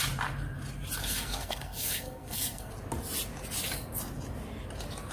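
Soft, scattered rustling and rubbing of craft paper being handled and slid on a cutting mat, with a few short crinkles.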